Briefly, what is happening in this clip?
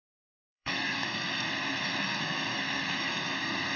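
Film projector running: a steady whirring hum with a fast, even ticking.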